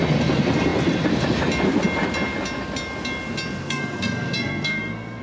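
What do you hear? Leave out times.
Freight train's tank cars and flatcars rolling through a grade crossing, steel wheels clattering on the rails, with the crossing bell ringing.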